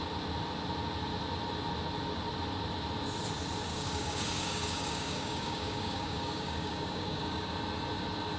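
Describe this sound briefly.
Steady hum and rumble of a VL80 electric locomotive heard from inside its cab.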